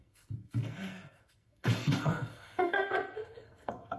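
A man laughing hard in several bursts, the later ones short and quickly repeated.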